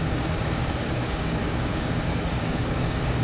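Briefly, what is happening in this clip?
Spray-painting equipment running steadily during a final paint coat on a boat hull: a constant motor hum under an even hiss of spraying.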